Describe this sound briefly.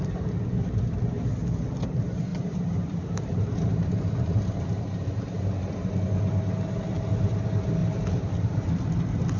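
Car cruising at motorway speed, heard from inside the cabin: a steady low drone of engine and tyre road noise.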